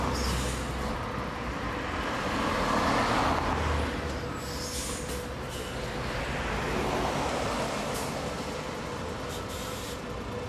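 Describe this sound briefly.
Articulated lorry's diesel engine running at low revs as it creeps out of a junction, with a few short air-brake hisses, while cars and lorries sweep past on the main road one after another.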